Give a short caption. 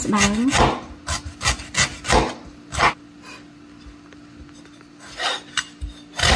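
Cleaver chopping aromatics on a wooden cutting board.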